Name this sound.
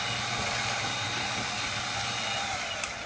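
milling machine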